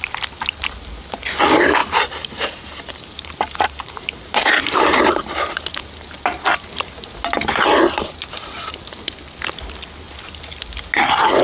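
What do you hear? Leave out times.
Wooden spoon scooping saucy tortellini out of a cast-iron pot into a metal bowl.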